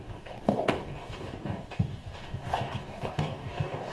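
Irregular knocks and thuds on a wooden floor, a few sharp ones spread unevenly over a low rumble.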